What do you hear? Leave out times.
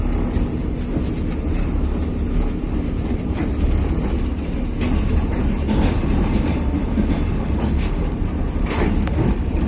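Passenger train carriage running along the line, heard from inside: a steady low rumble of the wheels on the rails, with scattered sharp clicks.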